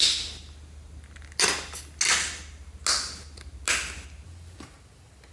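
A plastic squeeze tube of hand cream squeezed in short spurts, with five sharp sputtering pops as cream and air burst from the nozzle, each tailing off over about half a second.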